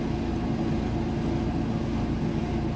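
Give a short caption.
Steady background hum with a few constant low tones and no clear clicks or knocks.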